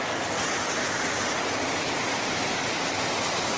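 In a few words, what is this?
rain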